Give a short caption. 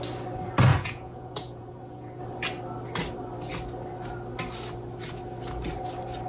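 Kitchen handling noises over a steady low hum.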